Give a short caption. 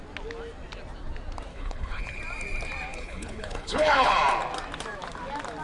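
Spectators' voices chattering and calling across a rugby pitch.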